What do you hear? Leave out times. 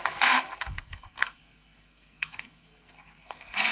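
Plastic toy truck's friction motor whirring as the truck is pushed and rolls across a table.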